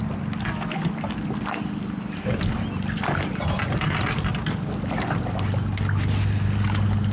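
Knocks, rustling and scrapes of a smallmouth bass being handled and worked out of a landing net on a boat deck, with a few sharper knocks about one and a half, three and three and a half seconds in. A steady low electric hum runs underneath.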